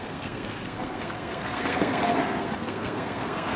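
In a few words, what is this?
road traffic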